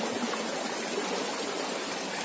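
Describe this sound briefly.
Shallow, rocky river flowing over small rapids: a steady rush of water.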